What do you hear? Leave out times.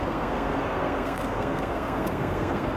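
Steady, even rumble of a distant DE15 diesel-hydraulic locomotive running away along the line.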